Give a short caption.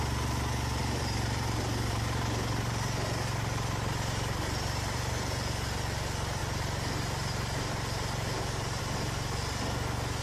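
Mini rice huller driven by a small single-cylinder engine running on LPG, both running steadily under load as the huller mills paddy.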